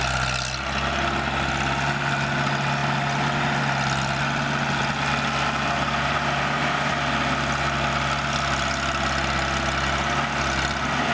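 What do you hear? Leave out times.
Diesel engine of a small crawler excavator running steadily while it digs and loads sand. Its pitch shifts a few times as the hydraulics take load.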